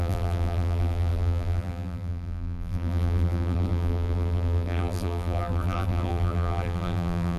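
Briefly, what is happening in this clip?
In-cabin drone of a 1939 Graham sharknose sedan on the move: low engine and road rumble.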